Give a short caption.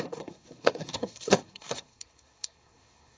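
Hard plastic clicks and knocks as a Bosch 12 V battery pack is handled and pushed into its GAL 1230 CV charger.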